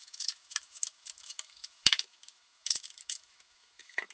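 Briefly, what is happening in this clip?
Plastic parts of a Drinkwell pet water fountain clicking and clattering as they are handled and fitted back together: a string of sharp knocks and clacks with rustling in between.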